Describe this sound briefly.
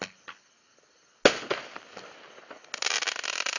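Bright Star 'Crazy Like a Fox' 20-shot consumer fireworks cake firing.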